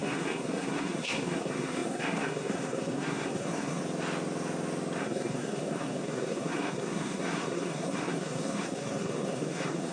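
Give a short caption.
Airbrush compressor running with a steady hum while the airbrush sprays paint with a light hiss.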